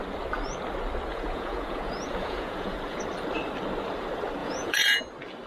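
Just-boiled water poured from a small camping pot, a steady rush of liquid that stops about four and a half seconds in with a bright metallic clink.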